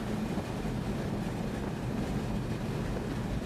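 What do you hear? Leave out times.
1980s Toyota SR5 4x4 pickup cruising at highway speed, heard from inside the cab: a steady engine hum under road and wind noise.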